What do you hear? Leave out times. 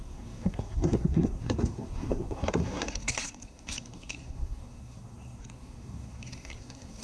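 Metallic jingling and clicking from fishing tackle, like a lure's hooks rattling, while a freshly landed bass is handled.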